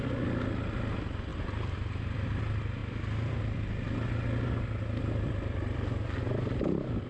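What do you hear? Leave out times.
Yamaha WR-F four-stroke single-cylinder enduro motorcycle being ridden, its engine note rising and falling as the throttle opens and closes, with several sharp revs.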